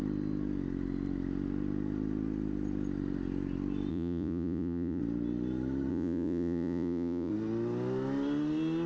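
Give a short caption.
Motorcycle engine under way.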